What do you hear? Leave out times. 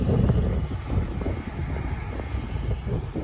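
Jet engines of a Boeing C-17 Globemaster III.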